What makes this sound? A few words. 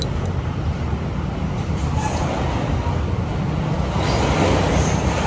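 road traffic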